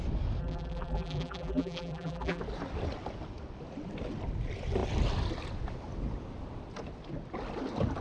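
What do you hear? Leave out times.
Wind buffeting the microphone on a small fishing boat, with water slapping against the hull and scattered light knocks and clicks.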